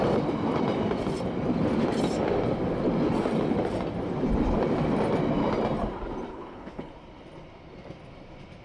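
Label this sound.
diesel train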